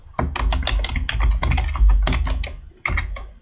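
Computer keyboard typing: a fast run of key clicks starting just under half a second in, easing off near the end.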